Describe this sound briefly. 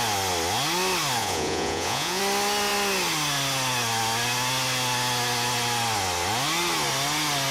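Two-stroke chainsaw cutting through the limbs of a felled tree, its engine revving up under the throttle and dropping back between cuts over and over.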